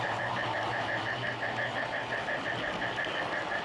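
Garden-railway train running along the track, heard from on board: an even mechanical beat of six or seven pulses a second over a steady low hum.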